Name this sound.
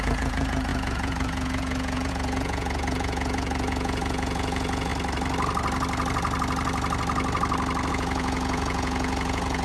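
diesel engine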